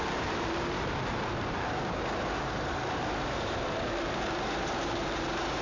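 Go-kart engine running steadily at speed, mixed with a dense rush of tyre and air noise, heard from on board the kart.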